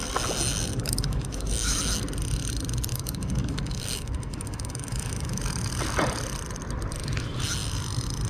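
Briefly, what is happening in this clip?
Spinning reel being cranked to retrieve a lure, its gears whirring steadily over a low rumble.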